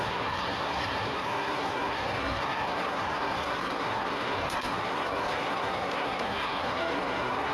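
Steady, even rush of distant city traffic. A single sharp click comes about five seconds in, and a faint high steady tone starts around then.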